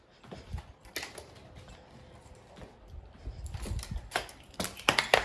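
Light clicks and knocks, scattered at first and growing busier and louder in the last two seconds.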